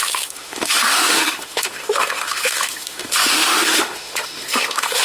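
Water poured and splashing into a plastic bucket of nettle infusion in several separate bursts, diluting the infusion with water for plant feed.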